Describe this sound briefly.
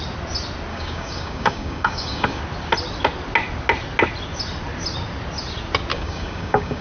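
Hatchet blows on wood, heard as sharp knocks.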